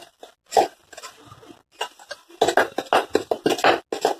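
Fork beating butter and sugar in a glass mixing bowl, clicking against the glass: a couple of single clicks, then a quick run of clicks about two and a half seconds in.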